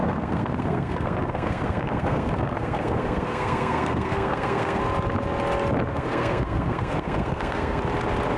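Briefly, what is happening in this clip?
Rinker 242 Captiva bowrider running at speed, its sterndrive engine droning steadily under the rush of water from the wake and wind buffeting the microphone.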